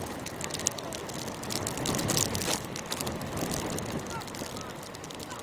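Outdoor football-pitch ambience: a steady low rumble, typical of wind on the microphone, under distant indistinct shouts of players and spectators, with scattered sharp knocks such as a ball being kicked.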